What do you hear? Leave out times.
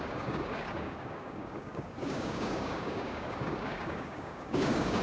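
Thunderstorm.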